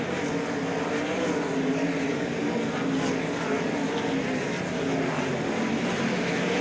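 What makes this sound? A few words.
sprint car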